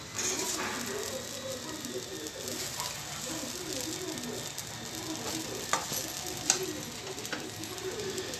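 Vegetable poha sizzling in a pan on the stove as a metal spatula stirs it, with a few sharp clicks of the spatula knocking against the pan.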